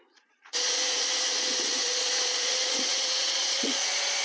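A handheld angle grinder starts up about half a second in and grinds steel steadily with a high whine, cutting a small groove in the edge to leave room for weld filler. A short click comes just before it.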